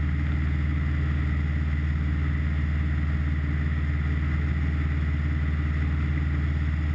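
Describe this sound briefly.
Light aircraft's piston engine and propeller droning steadily in low flight, heard from a camera mounted outside the plane.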